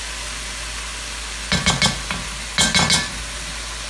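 Diced peppers and onions sizzling quietly in a cast-iron Dutch oven. Partway through come a few sharp taps, then three louder ringing clinks, as kitchen utensils knock against the pot and measuring cup.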